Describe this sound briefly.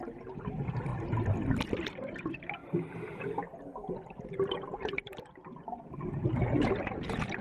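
Exhaled breath bubbling out of a scuba regulator underwater, in two long gurgling exhalations.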